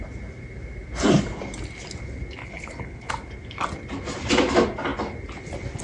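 A dog gnawing at its chew bone: a handful of faint, short chewing sounds at irregular intervals, about a second apart.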